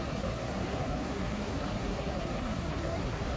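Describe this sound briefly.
Floodwater released through a dam's open spillway gates, pouring out and churning in the river below: a steady, unbroken roar, deepest in the low end.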